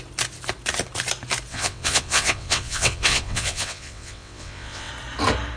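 An oracle card deck being shuffled by hand: a rapid run of card flicks and slaps for about three and a half seconds, then fading to quieter handling of the cards.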